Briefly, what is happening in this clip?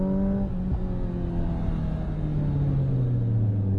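Onboard sound of a Kawasaki Z900's inline-four engine under way. The revs climb and fall over and over, with sudden drops at gear changes and longer dips as the throttle is rolled off and opened again.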